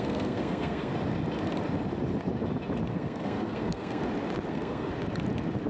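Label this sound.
subway train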